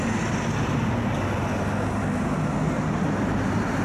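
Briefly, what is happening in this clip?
Road traffic passing, cars and a lorry: a steady wash of noise that grows gradually louder.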